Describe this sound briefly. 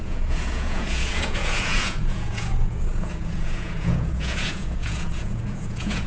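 Newborn kittens mewing.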